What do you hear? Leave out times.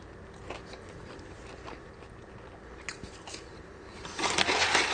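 Close-miked eating: a small bite and chewing with little wet mouth clicks.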